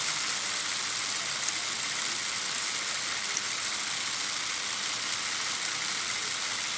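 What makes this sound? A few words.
toy motor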